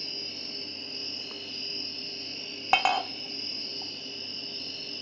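Crickets chirring steadily and faintly. About three seconds in comes a single sharp glass clink as a wine bottle touches a glass to pour.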